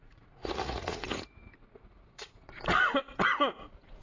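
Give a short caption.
Close-miked eating of canned mackerel and instant noodles: fork clicks and chewing.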